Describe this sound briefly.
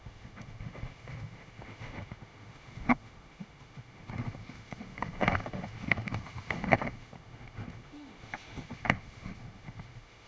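Shallow river water splashing and sloshing around a landing net as an Atlantic salmon grilse is netted, with irregular sharp splashes and knocks throughout.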